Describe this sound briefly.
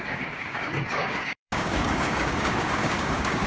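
A heavy hailstorm: large hailstones pelting down in a dense, steady clatter on roofs and ground.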